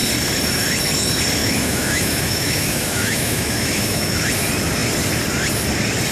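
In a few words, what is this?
crow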